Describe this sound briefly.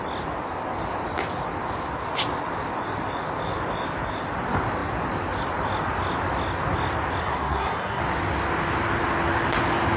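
Crickets chirping in an even, repeating rhythm over a low steady background rumble.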